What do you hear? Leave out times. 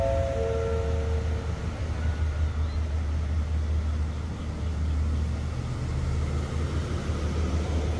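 A passenger train moving along a station platform, with a steady low diesel rumble.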